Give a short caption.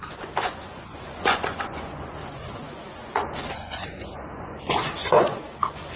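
Hard plastic parts of a toy shield dart blaster being handled and folded out: irregular clicks, clacks and rattles.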